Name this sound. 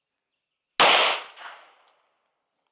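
gunshot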